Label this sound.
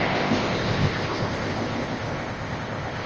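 ocean waves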